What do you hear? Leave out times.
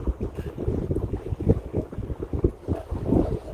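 Wind buffeting the microphone aboard a sailboat under way, in uneven gusts.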